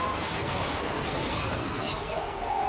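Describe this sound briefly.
Steady rushing of ocean surf.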